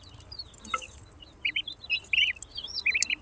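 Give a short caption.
Several newly hatched ducklings peeping in a steady stream of short, high-pitched calls, many overlapping, with no pause.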